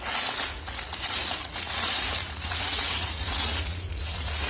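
Thin clear plastic bag crinkling and rustling in irregular bursts as hands pull a mouse pad out of it.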